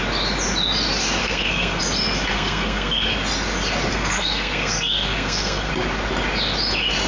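Small birds chirping, many short up-and-down chirps over a faint background hiss, with a few brief clicks, the sharpest about two-thirds of the way through.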